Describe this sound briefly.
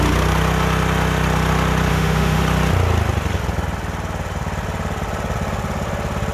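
Gasoline engine of a Hudson Hunter band sawmill running steadily under load as the band blade cuts lengthwise through a log.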